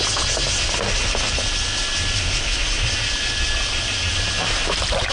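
Water glugging and sloshing in a large plastic water jug as someone drinks straight from it, spilling some. A louder cluster of splashes and plastic knocks comes near the end as the jug is lowered.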